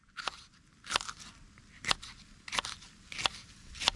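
Kitchen knife slicing through a green bell pepper on a wooden cutting board: about five crisp, crunching cuts, each ending in a knock of the blade on the board, spaced under a second apart.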